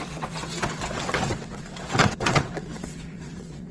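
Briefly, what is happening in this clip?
A cardboard gift box and its paper insert being handled and opened.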